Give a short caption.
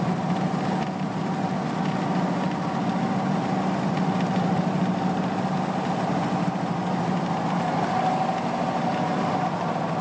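Car cabin at highway speed: a steady drone of engine and road noise with a held tone that drifts only slightly in pitch.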